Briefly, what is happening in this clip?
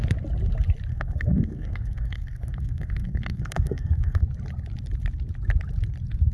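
Sound recorded underwater by a submerged camera: a steady, muffled low rumble of water moving, with scattered sharp clicks and crackles throughout.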